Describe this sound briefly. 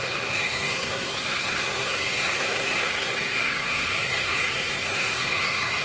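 DeWalt scroll saw running steadily, its blade cutting through a wooden puzzle blank as it is fed along curved lines; a steady motor hum under a rasping cutting noise that swells slightly as the feed changes.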